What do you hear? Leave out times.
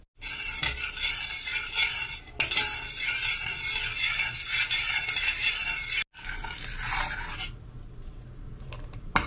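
A utensil stirring milk, sugar and semolina in a stainless steel saucepan, scraping steadily around the metal pot as the pudding heats towards the boil, with a couple of short pauses.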